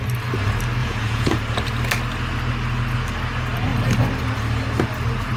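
Small sharp clicks of a precision screwdriver and metal parts as screws are driven into a smartphone's mid-frame: four clicks, two about one and a half seconds in and two near the end, over a steady low hum.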